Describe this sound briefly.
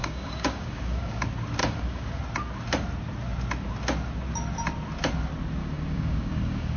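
Inkjet printer printing a photo.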